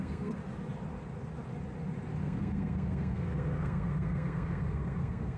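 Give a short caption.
Honeybees buzzing steadily around an open nuc hive.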